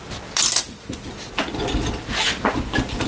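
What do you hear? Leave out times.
Eaton Posi limited-slip differential being taken apart by hand: irregular metallic clinks and clanks as its steel cross shaft, gears and clutch plates are pulled out and set down on a steel bench.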